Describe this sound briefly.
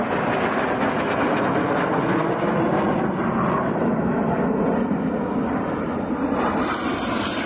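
Aermacchi MB-339 jet aircraft passing low overhead.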